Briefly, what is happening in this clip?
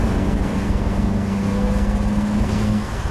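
Volkswagen Golf GTI Mk7.5's turbocharged 2.0-litre four-cylinder accelerating under boost, heard from inside the cabin, with the induction sound of an Integrated Engineering stage 1 intake and turbo inlet.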